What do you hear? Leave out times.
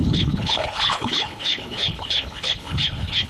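Water splashing and sloshing around someone wading in a flooded paddy.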